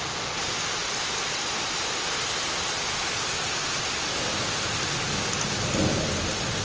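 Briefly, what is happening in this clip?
Steady rain hissing during a thunderstorm.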